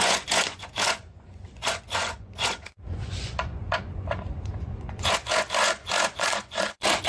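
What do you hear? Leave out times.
Plastic power steering reservoir being worked out of its mount in the engine bay of a 2006 Dodge Grand Caravan.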